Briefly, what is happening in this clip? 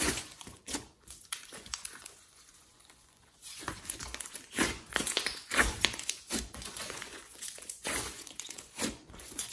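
Hands squishing, folding and stretching a large mass of glossy slime mixed with clay, making irregular sticky crackles, pops and soft thunks that come in clusters, with a few quieter pauses.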